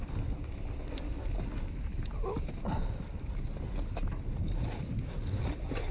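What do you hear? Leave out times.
Mountain bike riding fast down a dirt singletrack: wind rushing over the action camera's microphone, knobby tyres rolling over dirt, and the bike clattering and rattling over bumps and roots.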